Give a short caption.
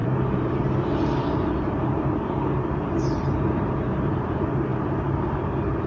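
Car driving in traffic, heard from inside the cabin: steady engine hum and road noise that rises and eases slightly with speed.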